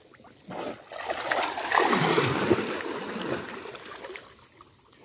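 Water splashing and sloshing. It builds about half a second in, is loudest through the middle, and dies away before the end.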